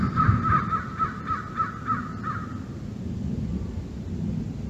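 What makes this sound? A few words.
bird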